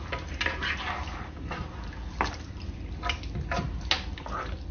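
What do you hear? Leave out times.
Chunks of goat meat being turned and mixed into a wet spice paste in a pot with a spatula: irregular wet squelches and sharp clicks of the spatula against the pot, over a steady low hum.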